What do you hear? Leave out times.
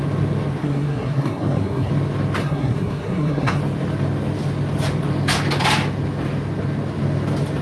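Indesit IDC8T3 condenser tumble dryer running: a steady low motor and drum hum with faint steady whining tones above it. Occasional light clicks and knocks come through.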